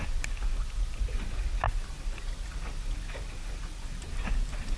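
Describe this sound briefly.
Water slapping against a small boat's hull, with a low rumble of wind on the microphone and light scattered ticks.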